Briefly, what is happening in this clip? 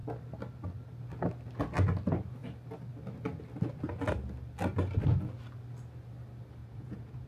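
Irregular scratching and rustling in short clusters, from a pet shifting about inside a felt cat cave, over a low steady hum.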